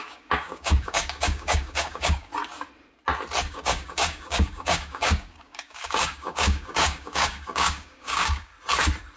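Kitchen knife finely shredding cabbage on a wooden cutting board: a quick, steady run of cuts, about four a second, the blade going through the leaves and striking the board each time, with a short pause about two and a half seconds in.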